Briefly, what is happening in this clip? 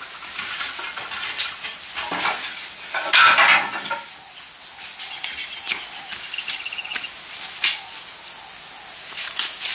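Steady high-pitched drone of insects.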